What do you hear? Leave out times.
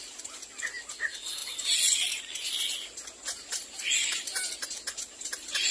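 Little black cormorant chicks begging to be fed in the nest.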